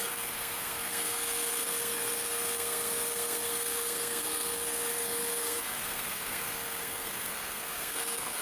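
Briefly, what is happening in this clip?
Band sawmill running and sawing boards from a large log.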